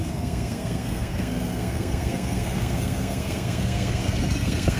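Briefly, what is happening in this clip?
Riding lawn mower engine running steadily while cutting grass.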